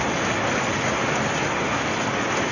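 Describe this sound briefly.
Jacquard power loom running: a loud, steady, dense mechanical clatter that goes on without a break.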